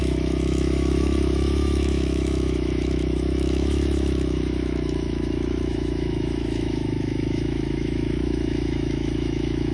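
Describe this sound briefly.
Suzuki dirt bike engine running while riding, holding a steady note that is broken a few times by changes in throttle.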